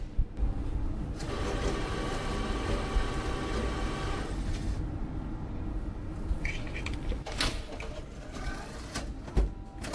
Nürnberg, Ostendstraße, 100€ cash
me, getting 100€ by a cash machine
Nuremberg, Germany